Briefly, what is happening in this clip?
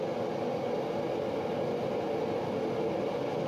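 Gas-fired foundry furnace burner running with a steady, very noisy roar while it melts cast iron in a graphite crucible.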